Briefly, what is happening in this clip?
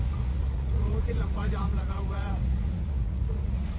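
A truck's engine running with a steady low drone, heard from inside the cab while it drives.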